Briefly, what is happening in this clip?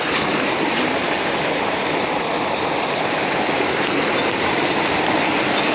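A steady rushing noise runs underneath a handful of sharp knocks, about four in all and spread apart, that fit snails being dropped into a plastic bucket.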